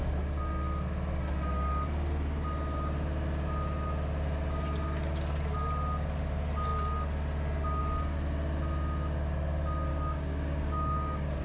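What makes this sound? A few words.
reversing alarm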